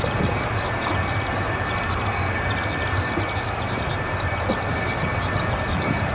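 F-4EJ Phantom's twin J79 turbojets running at low power as the jet taxis: a steady rumble with a thin, steady high whine over it.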